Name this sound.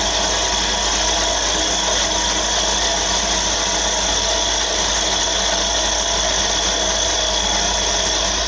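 milling machine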